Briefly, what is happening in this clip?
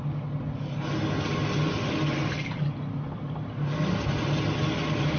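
Bathroom sink tap running.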